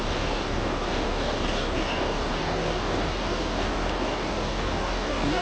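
Steady, even rushing noise of outdoor ambience with no distinct events.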